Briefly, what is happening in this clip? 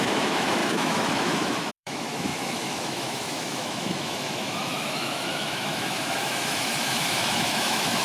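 Street traffic with double-decker buses pulling past close by.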